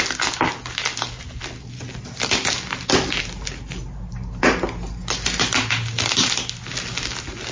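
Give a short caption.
Blocks of plain gym chalk crushed and crumbled by hand: irregular crunchy, gritty crumbling, with a few sharp snaps as pieces break.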